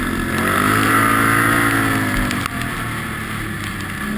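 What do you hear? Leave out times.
ATV engine running while riding a dirt track. Its pitch rises and falls several times as the throttle opens and eases off, with occasional sharp knocks.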